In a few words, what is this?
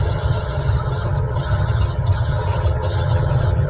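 spray gun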